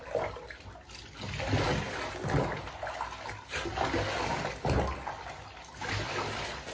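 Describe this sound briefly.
Bathwater scooped up with a plastic container and poured over a dog in a bathtub, in repeated splashing pours.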